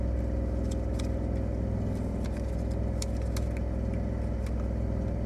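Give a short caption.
Car engine idling, heard from inside the cabin as a steady low rumble, with a few faint clicks scattered through.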